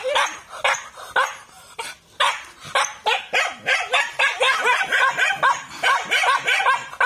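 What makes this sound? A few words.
dog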